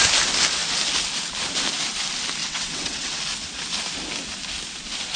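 Dry fallen leaves crackling and rustling under many quick footsteps, growing gradually fainter as they move off.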